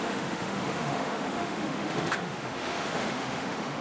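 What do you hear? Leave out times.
Wind and breaking waves rushing past a sailing yacht under way in a choppy sea, with wind buffeting the microphone.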